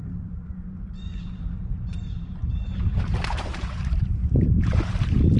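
Sounds on a small fishing boat on a lake: a low steady hum, and three short bird calls about one and a half seconds in. In the second half come two louder bursts of rushing noise with low thumps.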